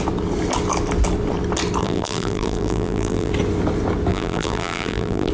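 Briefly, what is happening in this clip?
Close-miked eating of McDonald's french fries.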